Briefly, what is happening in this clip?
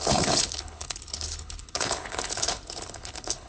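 Tangled costume jewellery being pulled apart by hand.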